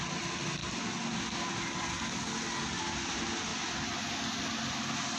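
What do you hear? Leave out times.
Steady hum and rush of machinery running in a woodworking workshop.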